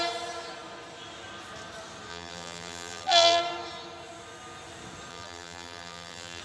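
Train horn sounding two short blasts about three and a half seconds apart, each starting sharply and fading over about a second, over the steady low rumble of the moving train.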